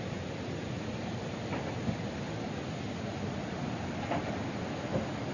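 Steady rush of falling and flowing water.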